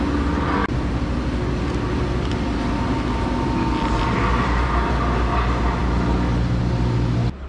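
A motor vehicle's engine running close by on the street: a steady low rumble that grows a little stronger in the second half, then cuts off suddenly near the end.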